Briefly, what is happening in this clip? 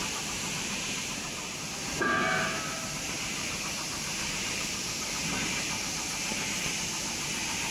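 Steady hiss of workshop background noise.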